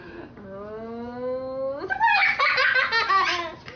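A long, drawn-out vocal sound slowly rising in pitch builds anticipation, then breaks about two seconds in into a loud burst of young children's laughter during a tickle game.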